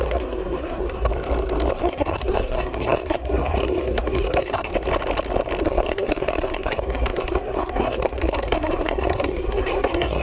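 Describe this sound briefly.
Mountain bike riding along a dirt trail, heard from a camera carried on the bike or rider: a steady rush of wind on the microphone over the rumble of the tyres on the dirt.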